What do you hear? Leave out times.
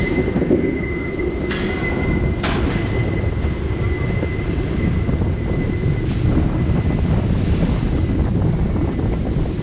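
Wind buffeting the microphone, with road rumble, while riding along a city street.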